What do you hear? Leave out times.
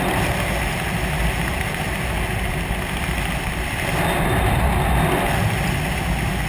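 Steady wind rush on a skydiver's camera microphone during a parachute descent.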